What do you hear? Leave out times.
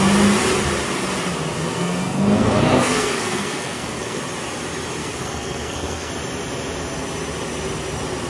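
Supercharged 2014 Corvette Stingray's 6.2 L LT1 V8 run on a chassis dyno.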